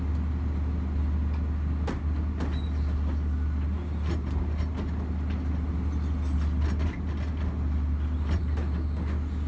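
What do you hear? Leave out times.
Crane Carrier garbage truck's diesel engine running steadily, with sharp metal clanks and bangs as wheeled carts are hooked onto the Leach rear-loader's tippers and dumped into the hopper.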